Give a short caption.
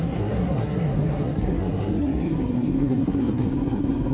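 BMW S1000RR sportbike's inline-four engine running at road speed, its pitch holding steady for long stretches.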